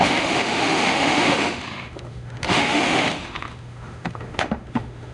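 Food processor pulsing twice to chop dates, walnuts and cashews together: a run of about two seconds, then a shorter burst about two and a half seconds in, followed by a few faint clicks.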